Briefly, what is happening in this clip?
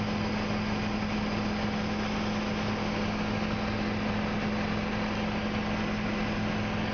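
Tour helicopter in steady flight, heard from inside the cabin: a loud, unchanging drone of engine and rotor with a strong low hum.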